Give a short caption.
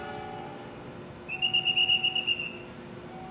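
A diesel-hauled Argo Parahyangan passenger train approaches and passes close by. Its horn sounds in several blasts, and a single shrill high whistle is the loudest sound.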